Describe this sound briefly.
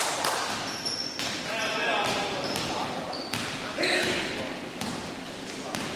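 Basketball game play on a hardwood gym floor: the ball bouncing, shoes squeaking and players' voices echoing in a large hall.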